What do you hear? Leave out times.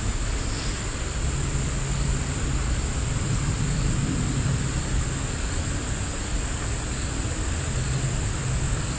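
Steady, unbroken high-pitched chorus of insects, with a low rumble underneath.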